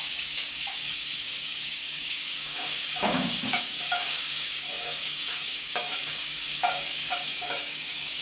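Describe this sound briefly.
Freshly added chopped onions and green chillies sizzling steadily in hot oil and butter in a coated kadai.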